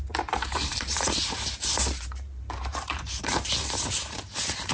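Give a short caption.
Canadian polymer banknotes crinkling and crackling as they are handled and sorted by hand into a plastic cash tray, in quick irregular crisp rustles.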